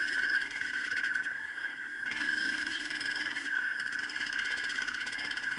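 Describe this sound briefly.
Yamaha DT 180's two-stroke single-cylinder engine running under way off-road, its revs rising and falling.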